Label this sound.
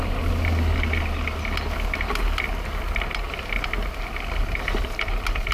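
bicycle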